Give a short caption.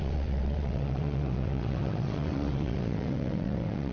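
Busy street traffic: a steady stream of motor scooters and cars passing close by, their engines and tyres running together.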